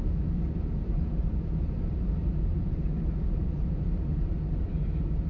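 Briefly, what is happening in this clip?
Steady cabin noise inside an Airbus A319 taxiing: a low engine hum and rumble.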